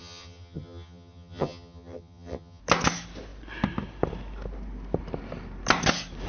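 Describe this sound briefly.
Brad nailer driving small brads into wooden packer pieces.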